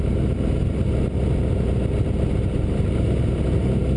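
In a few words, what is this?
motorcycle engine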